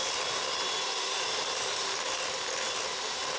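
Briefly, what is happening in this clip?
Electric hand mixer running steadily, its beaters whipping liquid cream in a stainless steel bowl so that it thickens into whipped cream.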